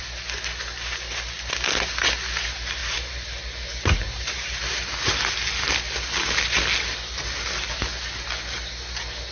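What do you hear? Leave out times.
Bubble wrap being handled and unwrapped from an HO scale model train tender: scattered crinkling and rustling.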